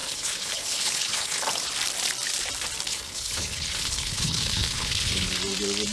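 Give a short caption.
Garden hose spraying water onto a catfish lying on a plastic table: a steady hiss of spray with splashing off the fish.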